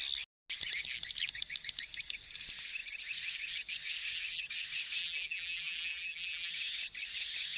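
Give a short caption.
Swiftlets chirping: a dense, continuous high twittering of many calls.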